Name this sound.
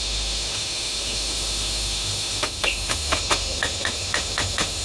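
tool strikes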